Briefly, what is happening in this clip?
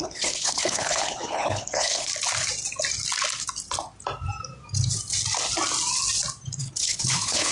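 Dry sand-and-cement lumps crumbled by hand into a tub of water.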